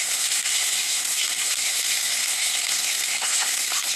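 Steak searing in a hot non-stick frying pan: a steady hissing sizzle of spitting fat, with a few sharp pops near the end.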